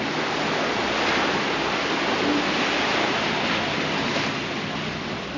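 Sea waves washing onto the beach: a steady rushing surf that swells and then eases off near the end.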